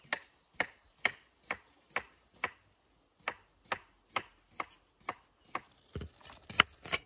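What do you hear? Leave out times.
Crinkle-cut knife slicing a cucumber on a wooden cutting board.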